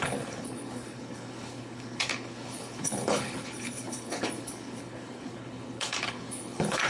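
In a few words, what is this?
taps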